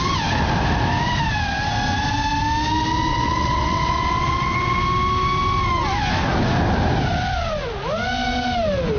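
FPV quadcopter's brushless motors and propellers whining under throttle over a rush of wind, the pitch slowly climbing. Near the end the whine drops steeply and climbs back twice as the throttle is chopped and punched again.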